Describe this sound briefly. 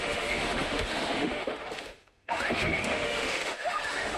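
Traxxas Rustler 4x4 RC truck driving fast over dry leaves and sticks, heard from a camera mounted on the truck: a loud, rattly mix of electric motor, drivetrain and tyres crunching the forest floor. It cuts out briefly several times.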